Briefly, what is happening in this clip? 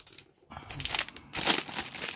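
Clear plastic bag crinkling and rustling as it is handled and pulled off a large flat plastic model kit part.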